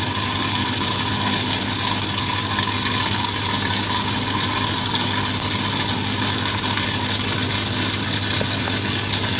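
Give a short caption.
Aquarium aeration and water running: a steady fizzing hiss of water and air bubbles over a constant low hum.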